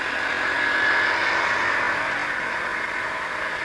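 Steady, fairly quiet wind and road noise from a moving RS125FI motorcycle, with the engine faintly humming underneath.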